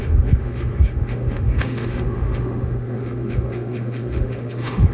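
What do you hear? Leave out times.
Short, faint strokes of an ink marker scratching on paper, over a steady low hum.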